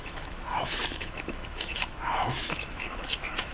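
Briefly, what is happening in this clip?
A man slurping up forkfuls of spicy instant noodles and chewing, with several short hissing slurps and small mouth clicks between them.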